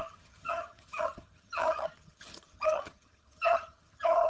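Beagle hound yelping in a run of short, high cries, about two a second: a beagle giving tongue while running a rabbit.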